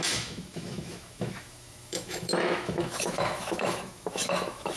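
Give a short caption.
Steel gears and shafts of a Peerless riding-mower transmission clinking and knocking as they are handled and fitted into the open gearcase: irregular sharp metallic clinks.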